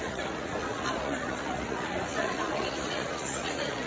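Indistinct chatter of many shoppers, overlapping voices that hold steady, in a busy department store's open atrium.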